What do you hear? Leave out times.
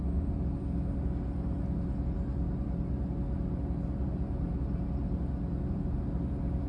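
Inside the cabin of a 2005 Mercedes-Benz OH1728 bus under way: steady engine and ZF automatic transmission drone with a low rumble.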